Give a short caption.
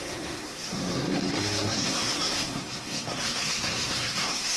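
Rubbing and scraping with a few light knocks as dough pieces are handled on a greased metal baking sheet.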